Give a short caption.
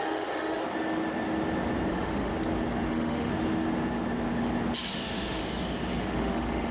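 An Amtrak F59PHI locomotive's twelve-cylinder EMD 710 diesel idling steadily up close.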